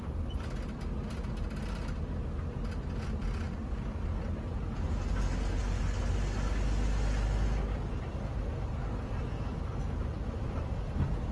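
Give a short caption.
Bus engine running with a steady low rumble while on the road.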